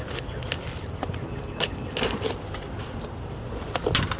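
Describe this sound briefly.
Close-up mouth noises of a child sucking and smacking on a red candy stick.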